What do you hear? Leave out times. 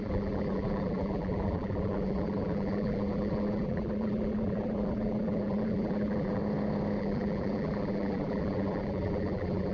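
MAN LE280B 4x4 truck's diesel engine running steadily on the road.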